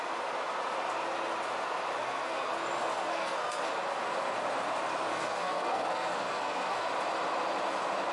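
Running noise of a Neoplan N4426/3 bus under way, with its MAN D2866 diesel and ZF 5HP602C five-speed automatic gearbox heard from inside. The sound is steady and grows slightly louder, with one sharp click about three and a half seconds in.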